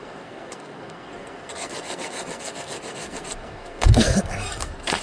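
Hand pruning saw cutting through a dead birch limb: rhythmic rasping strokes, about three a second, starting about halfway in, then a loud crack and thump near the end as the limb breaks away.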